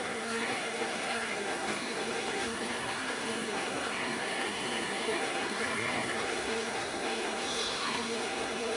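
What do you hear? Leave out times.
CDC nine-track tape drive running its self test: the steady whir and hum of its air pump and motors.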